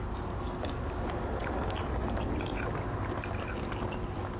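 A person chewing a mouthful of pancake close to the microphone: soft, irregular small mouth clicks.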